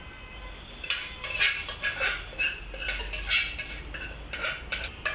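A spoon scraping and clinking against the inside of a metal pressure cooker pot as curry is scraped out into a steel bowl. The scrapes start about a second in and repeat two or three times a second.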